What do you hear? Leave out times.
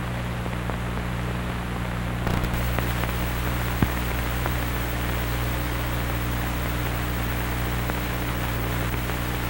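Steady hiss and low mains hum from the soundtrack of an old film transfer, with a few faint clicks.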